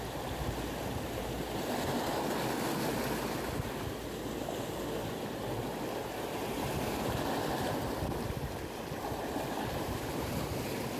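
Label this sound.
sea waves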